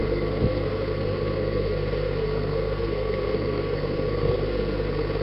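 Steady electric hum of an aquarium filter pump, heard underwater through the camera's waterproof case, with two short knocks about half a second and half a second in.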